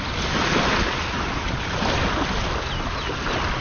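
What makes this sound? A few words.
waves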